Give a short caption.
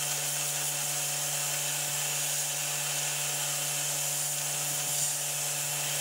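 A small power tool running at a steady speed with a continuous rubbing, grinding sound, as in abrasive work on a restoration.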